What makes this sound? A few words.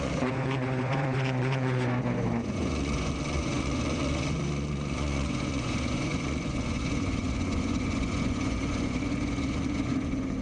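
boat engine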